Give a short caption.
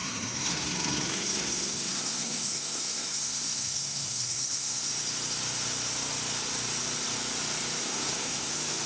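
Logmaster LM1 portable bandsaw mill running under load, its small engine droning steadily while the band blade cuts lengthwise through a pine log with a continuous hiss.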